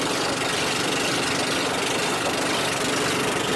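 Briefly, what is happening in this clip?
Engine of an outrigger boat (bangka) running loud and steady while underway, heard from aboard the boat.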